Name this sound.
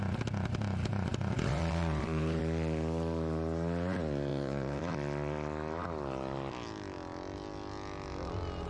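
motorcycle engine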